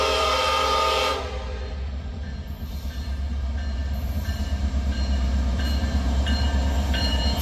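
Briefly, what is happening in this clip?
Approaching diesel freight train with a heavy low rumble.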